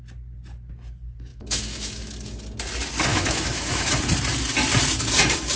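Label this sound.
aluminium foil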